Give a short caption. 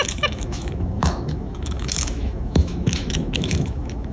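Irregular sharp clicks and soft knocks, about a dozen scattered through, as a capuchin monkey fiddles with small plastic and silicone pop-it fidget toys and their metal keychain clips.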